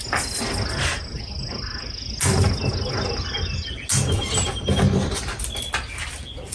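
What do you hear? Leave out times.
Hand snips cutting the tails off plastic zip ties on a wire hanging basket.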